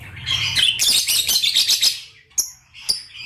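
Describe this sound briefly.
Budgerigars and lovebirds in an aviary calling constantly, a busy run of high-pitched squawks and chirps with a few brief pauses, mixed with wing flapping as birds fly across the cage.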